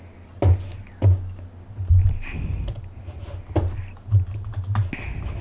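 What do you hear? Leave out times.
Computer mouse and keyboard in use: irregularly spaced clicks of mouse buttons, scroll wheel and a Shift key press, over a faint low hum.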